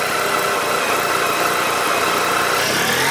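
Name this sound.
rotary engine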